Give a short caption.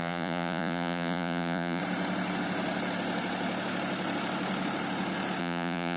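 Powertrac tractor's diesel engine running steadily under load while it drives a rotavator through flooded paddy mud, slowly growing fainter.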